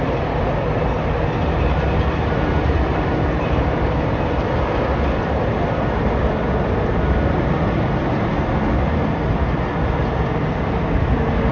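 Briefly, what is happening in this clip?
Steady low rumble of heavy diesel logging machinery and trucks working across a log sort yard, heard from a distance as one unbroken drone.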